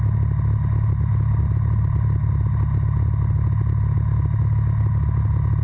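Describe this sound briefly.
Breezer ultralight aircraft's engine running steadily at low taxi power, a constant low drone.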